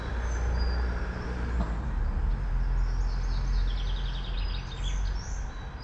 all the mornings of the ... - may 3 2013 fri
Maribor, Slovenia